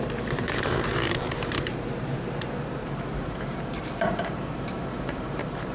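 Light scattered clicks, scratches and creaks of a ferret climbing a carpeted cat tree and pawing at the edge of a wooden wall shelf, with a couple of sharper knocks.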